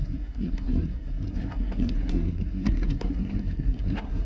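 A road bike rolling along a packed-dirt trail: a steady low rumble of wind on the microphone and tyres on dirt, with scattered small ticks and rattles from grit and the bike.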